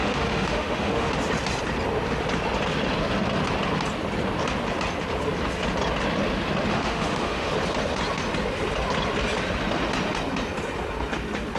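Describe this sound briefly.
Passenger cars of a steam train rolling past, their wheels clattering over the rail joints in a continuous, uneven clickety-clack.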